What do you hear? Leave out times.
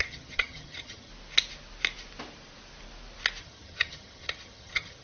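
Cuda Micro titanium fishing scissors snipping braided fishing line into short pieces.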